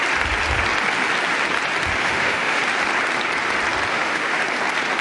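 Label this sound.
applause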